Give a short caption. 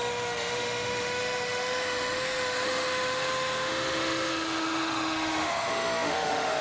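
Modified four-wheel-drive pulling pickups' engines at full throttle under sled load.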